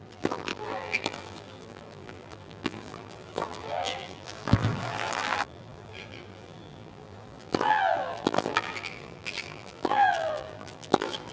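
Tennis balls struck by strings of rackets in quick rallies, sharp single hits about a second apart, several of them with a player's short grunt that falls in pitch. Around four and a half seconds in, a thump is followed by about a second of dense noise.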